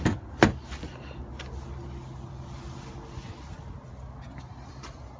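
Ford Explorer car door being worked: two sharp knocks in the first second, the second one the loudest, as a door shuts or its latch catches. A steady low rumble runs underneath.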